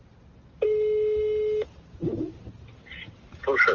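Ringback tone from a phone on loudspeaker: a single steady ring lasting about a second while an outgoing call waits to be answered.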